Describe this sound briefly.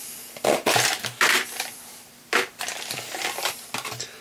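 Cardboard packaging being handled.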